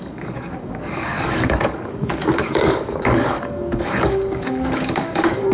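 Sliding rail paper trimmer: the cutter head is drawn along its rail and scrapes through paper sheets, followed by a series of clicks and knocks as the head and sheets are handled. The loudest knock comes about two and a half seconds in.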